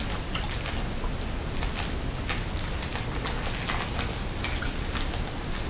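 Plastic wrapper of a fun-size Snickers bar crinkling as it is torn open by hand: a scatter of sharp crackles over a steady hiss.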